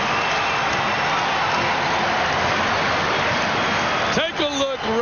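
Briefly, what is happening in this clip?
Home basketball crowd cheering in a continuous loud roar of many voices, with whoops through it, in reaction to a long three-pointer that has just gone in.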